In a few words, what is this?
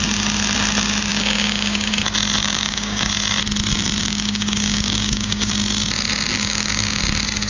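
MIG welder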